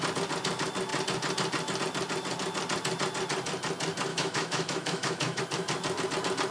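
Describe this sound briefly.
CNY E900 computerised embroidery machine stitching a design: a very fast, even run of needle strokes over a steady motor hum, with fainter whining tones that change pitch now and then.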